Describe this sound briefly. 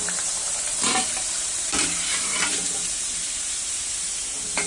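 Batter-coated cauliflower florets deep-frying in a kadai of hot oil, a steady sizzle. A few short knocks and scrapes of a metal slotted spoon against the pan come through it as the cooked pieces are lifted out.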